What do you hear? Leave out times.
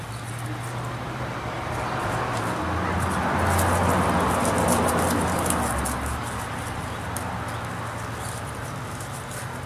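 Dry cattail tinder crackling and rustling in the hands as a smouldering ember is blown toward flame.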